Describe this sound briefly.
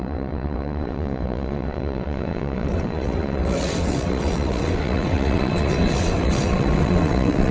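CN diesel locomotive rumbling as it passes slowly, growing steadily louder as it comes near.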